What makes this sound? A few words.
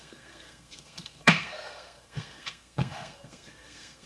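exercise thuds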